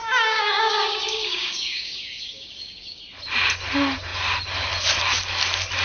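A gagged woman's muffled whimpering and moaning, then heavy, noisy breathing from about three and a half seconds in.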